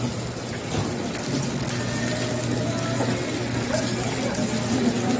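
Traditional market ambience: a steady background hum and hiss with faint, indistinct voices.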